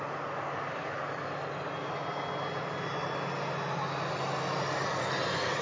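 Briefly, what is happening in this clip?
Electric FMS 1400mm P-40B RC warbird flying overhead.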